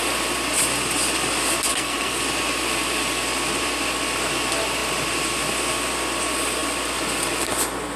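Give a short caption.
Steady fan-like hiss in a small room.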